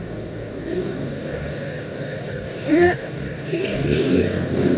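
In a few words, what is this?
truck engine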